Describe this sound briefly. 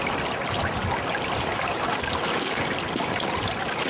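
A stream running steadily.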